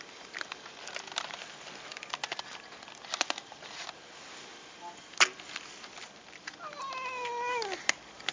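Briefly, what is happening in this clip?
Cats eating dry kibble: scattered crunches and clicks of kibble against the bowls.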